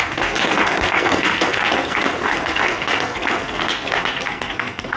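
Audience applauding: many hands clapping at once, starting abruptly and dying away near the end.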